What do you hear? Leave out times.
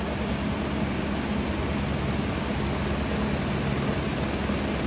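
Steady rush of a flooded river in spate.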